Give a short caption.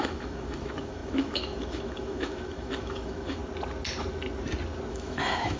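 A person chewing soft soup vegetables with quiet mouth sounds and scattered faint clicks, over a faint steady hum.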